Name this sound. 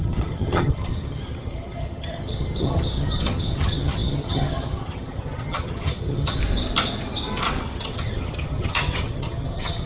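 formwork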